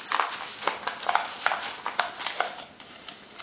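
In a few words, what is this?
paper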